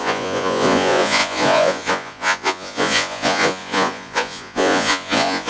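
Skateboard wheels rolling on concrete, with many sharp clacks of the board, several a second.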